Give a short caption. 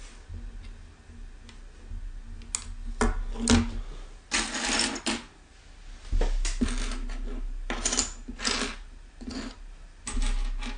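Plastic LEGO pieces clicking and rattling as they are handled and fitted together, in irregular bursts.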